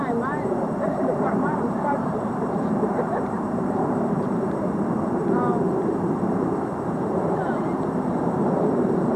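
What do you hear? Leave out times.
Indistinct overlapping chatter of several people talking at once, steady throughout.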